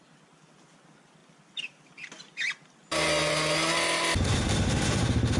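Three short calls over a quiet background, then, about three seconds in, a Suzuki quad bike's engine starts up loud and close. About a second later its steady note turns into a fast pulsing rumble.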